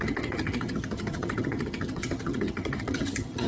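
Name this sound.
sponge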